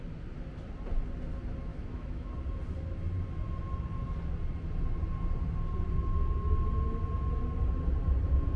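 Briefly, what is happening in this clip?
BART train.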